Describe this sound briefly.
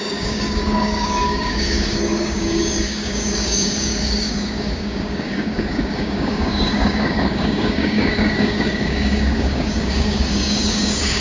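Loaded oil train of tank cars rolling past at close range: a loud, steady rumble of wheels on rail, with high-pitched wheel squeals coming and going.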